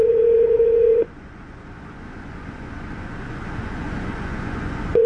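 Telephone ringback tone on a call that goes unanswered: a steady ring that stops about a second in, then a pause of about four seconds, then the next ring starting near the end.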